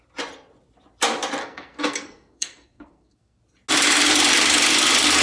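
A few light knocks and clicks of metal parts being fitted. Then, about four seconds in, a power drill starts suddenly and runs steadily for about two seconds, driving the battery hold-down's bolt tight.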